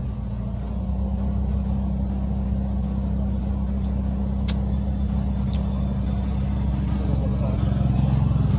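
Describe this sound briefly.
A steady low engine hum, as from a motor idling nearby, with faint voices in the background.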